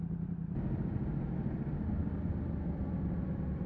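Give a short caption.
Yamaha MT-10's crossplane inline-four on its stock exhaust.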